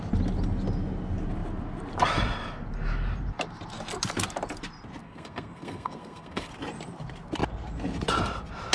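Hands pushing silicone coolant hoses and a spring hose clip into place on a plastic and alloy thermostat housing: rubbing and scraping with a series of small clicks and knocks, over a low rumble for the first few seconds.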